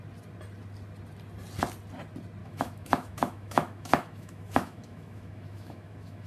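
Large kitchen knife slicing through a red onion onto a plastic cutting board: about eight sharp knocks of the blade on the board, unevenly spaced, between about one and a half and four and a half seconds in, over a steady low hum.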